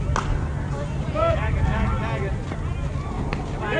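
Softball bat hitting the ball once, a sharp ringing crack about a third of a second in, followed by players' voices calling out over a steady low rumble.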